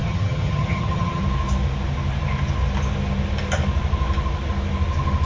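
A steady low mechanical hum with a thin high whine running through it, and a few faint clicks about one and a half, two and a half and three and a half seconds in.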